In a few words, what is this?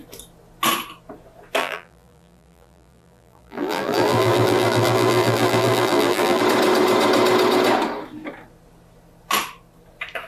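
sewing machine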